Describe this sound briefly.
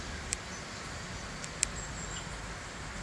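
Steady low rumble of background ambience, with a few faint sharp clicks, two of them close together late on.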